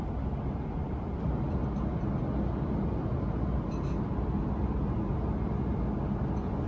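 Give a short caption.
Steady cabin noise of a Boeing 777-300ER airliner in flight: a constant low rush of engines and airflow, with a few faint clicks.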